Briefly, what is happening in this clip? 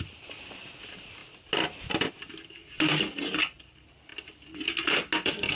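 Handling noise: irregular clusters of knocks, clicks and rubs as toys and the camera are handled, over a faint steady high tone.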